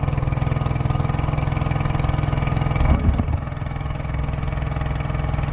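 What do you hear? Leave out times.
A small wooden boat's engine running steadily under way, with a few brief knocks along the way.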